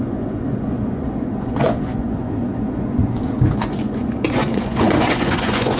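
Trading cards and their packaging being handled: a faint click or two over a low steady hum, then from about three seconds in a run of rustling, crinkling and crackling, loudest a little after five seconds.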